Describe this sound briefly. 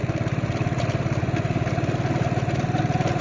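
A small engine running steadily while on the move.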